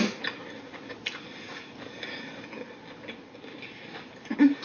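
A person chewing food with small wet mouth clicks, and two short "mm" hums of enjoyment, one at the start and a louder one near the end.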